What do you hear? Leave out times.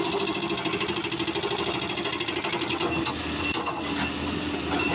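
Soosan SB81 hydraulic breaker on a Doosan DX225LCA excavator hammering rock in rapid, continuous blows.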